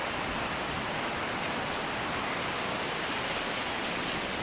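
Shallow ocean surf washing over the sand, a steady rushing hiss of water with no distinct breaks or splashes.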